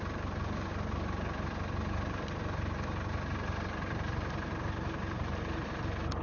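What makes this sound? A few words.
engine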